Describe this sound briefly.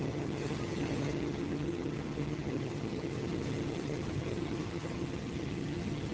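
A passenger train hauled by a GE-built GEA-class diesel-electric locomotive pulls slowly into the station.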